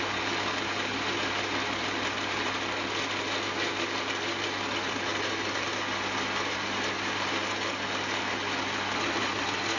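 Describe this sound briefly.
Metal lathe running steadily while turning an acetal plastic rod into bushings, with a constant motor and gear hum under the noise of the cut.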